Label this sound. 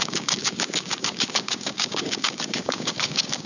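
footsteps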